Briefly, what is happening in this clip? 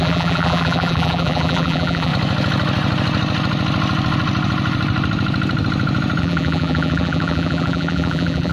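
Two-wheel hand tractor's single-cylinder diesel engine chugging steadily under working load as it drags its cage wheels through a flooded rice paddy, growing slightly fainter as it moves away.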